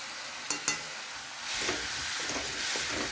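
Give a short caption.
Onion, grated carrot and spring onions sizzling in hot oil in a metal wok on high flame, stirred with a wooden spatula.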